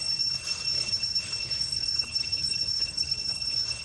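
Steady, high-pitched drone of cicadas, a continuous whine that holds one pitch without a break.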